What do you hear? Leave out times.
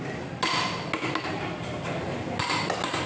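A heavy knife chopping scoring cuts into a large whole fish on a wooden block.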